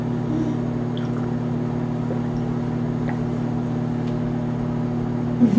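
Steady low electrical hum from a running kitchen appliance, with a brief wavering vocal sound near the end.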